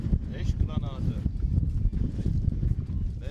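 Strong wind buffeting the microphone: a loud, uneven low rumble throughout, with a faint voice partway through.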